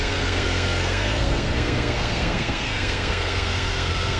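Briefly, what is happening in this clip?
Cordless drill driving a long ice auger down through deep snow.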